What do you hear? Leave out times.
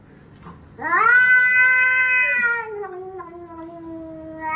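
Cat yowling in long, drawn-out calls: a short yowl that rises and falls.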